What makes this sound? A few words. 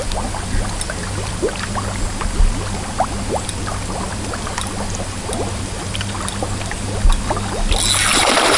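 fish splash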